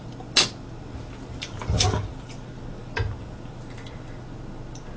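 Three short clicks and knocks, a metal spoon against metal dishes, about half a second, two seconds and three seconds in, over a faint steady hum.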